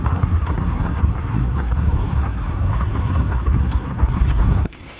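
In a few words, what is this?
car engine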